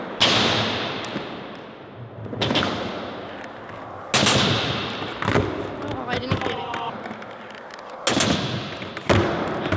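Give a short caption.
A skateboard repeatedly popping and slapping down on a concrete floor during fakie shove-it attempts: about nine sharp cracks, each ringing out in a long echo in a large hall.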